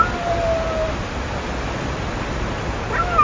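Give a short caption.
Kitten mewing several times.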